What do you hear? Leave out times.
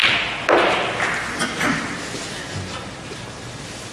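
Snooker balls.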